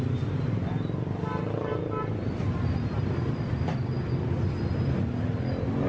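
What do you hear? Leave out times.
Busy street ambience: a steady low hum of traffic and engines, with faint background voices and a couple of sharp clicks.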